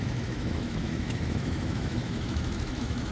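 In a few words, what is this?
traffic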